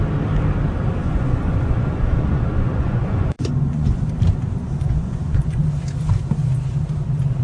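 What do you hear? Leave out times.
Inside a moving car: steady low engine and road rumble, with scattered light clicks and rattles.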